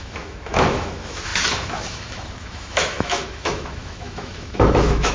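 A door opening and shutting: a string of knocks and clunks over a few seconds, the loudest and heaviest near the end.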